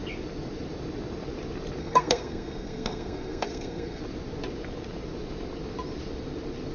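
Metal ladle stirring a boiling mushroom curry in a metal pot, clinking against the pot several times, loudest twice just under two seconds in, over the steady noise of the boiling pot.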